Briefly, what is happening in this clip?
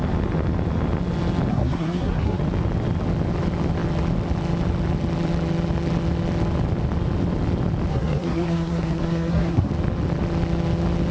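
A multirotor drone's motors and propellers humming steadily, with wind rushing over the microphone.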